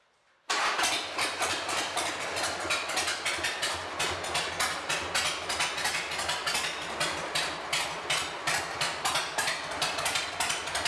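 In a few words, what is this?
motorcycle engine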